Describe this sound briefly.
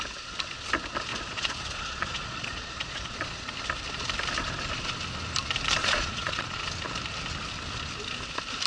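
On-board sound of a small moped riding downhill: a steady rushing noise.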